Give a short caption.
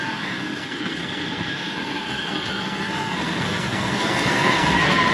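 Intimidator Classic electric UTV's drive motor whining as it accelerates on a new 48V lithium battery pack.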